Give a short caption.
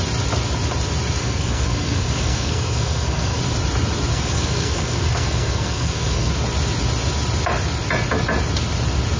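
Diced onions sizzling steadily in hot oil in a non-stick frying pan.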